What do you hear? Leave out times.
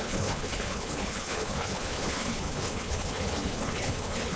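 Water running steadily into a stone washing trough.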